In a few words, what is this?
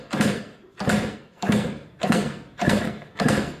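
motorcycle kick-start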